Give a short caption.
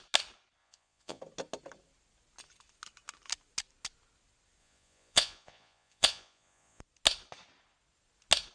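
Semi-automatic pistol fired in a timed string: six quick shots.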